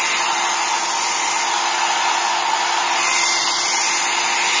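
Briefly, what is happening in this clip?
Handheld hair dryer blowing steadily.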